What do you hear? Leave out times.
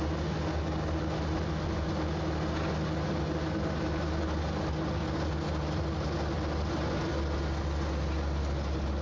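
Steady running of the engine of Otaki Forest Railway locomotive No. 142, a small narrow-gauge diesel, heard from inside its cab while under way.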